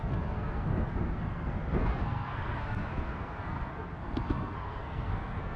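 Wind buffeting the microphone on an open boat, a steady low rumble that rises and falls, with a few faint small clicks.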